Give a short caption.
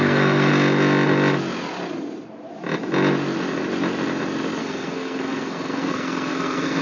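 Bench grinder fitted with cloth buffing wheels running, a steady electric motor hum under the rush of the spinning mops as the antler knife handle is polished on them.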